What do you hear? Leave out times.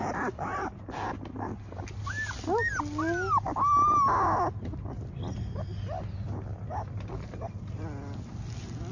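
Twelve-day-old Anatolian Shepherd puppies whining and squeaking, many short high calls in quick succession.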